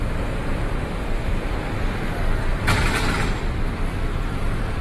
Tianxiang Rd., Zhongshan Dist. - walking on the Road
Walking in the road, Through different Various shops, Binaural recordings, Zoom H4n+ Soundman OKM II